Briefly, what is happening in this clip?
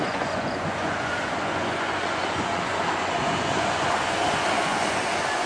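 Mercedes-Benz OH 1626 coach driving past on a highway: a steady rush of engine and tyre noise that builds slowly and peaks shortly before the bus goes by.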